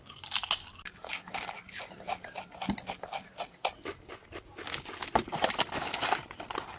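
Thai pepper Mega Line potato chips being bitten and chewed: a run of irregular crunches from about half a second in until near the end.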